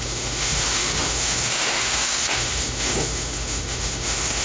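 A steady hiss, with a few faint, brief sounds over it.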